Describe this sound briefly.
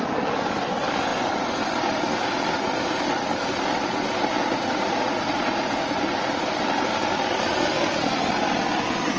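Brass gas blowtorch burning steadily as its flame is played over the heat-shrink parts of an 11 kV XLPE cable termination to shrink them on.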